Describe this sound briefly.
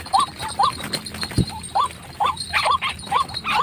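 White-breasted waterhen (ruak-ruak) calling.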